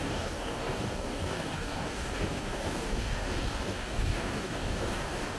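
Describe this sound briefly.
Water rushing past a dinghy's hull and churning in the wake of an electric outboard, steady throughout; the motor itself is inaudible under the water noise. Wind buffets the microphone.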